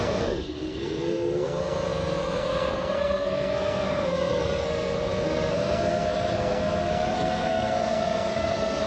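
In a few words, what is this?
quadcopter drone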